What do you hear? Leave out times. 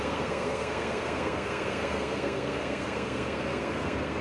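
A diesel train running past the platform, a steady mechanical rumble with an engine note that rises slowly in pitch as it gathers speed.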